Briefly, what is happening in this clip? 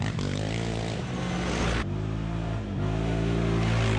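ATV engines revving hard, the pitch climbing and dropping over and over as quads ride past one after another.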